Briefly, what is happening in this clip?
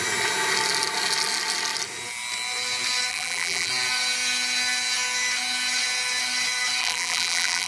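Handheld rotary tool running at high speed, a steady high whine, its small bit boring a hole into the centre of a figurine's sculpted flower.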